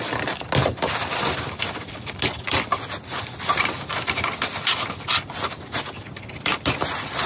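Brass rod being pushed by hand through the hinge holes of an RC plane elevator: a handful of faint sharp clicks with light scraping in between.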